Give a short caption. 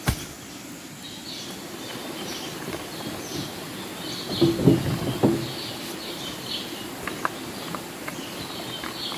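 Outdoor background with birds chirping in short repeated calls, broken by a few loud knocks.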